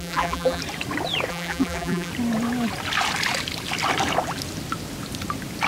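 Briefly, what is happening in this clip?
Shallow muddy water faintly sloshing and trickling as hands grope through it and legs wade, in short irregular splashy spells, with a couple of sharp clicks.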